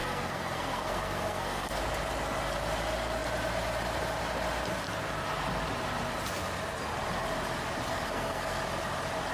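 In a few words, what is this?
truck engine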